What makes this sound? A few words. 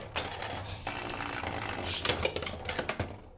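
spinning top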